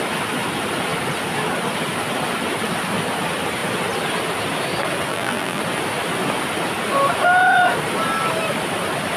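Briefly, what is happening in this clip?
Fast, muddy river water rushing steadily over and between large boulders.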